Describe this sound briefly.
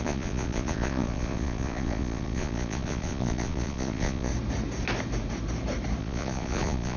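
Colored pencil scratching on paper in short, repeated shading strokes, faint, with a few light taps.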